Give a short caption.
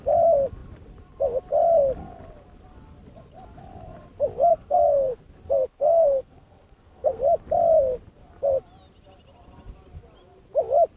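Spotted dove cooing over and over, in runs of short coo notes with a few short pauses.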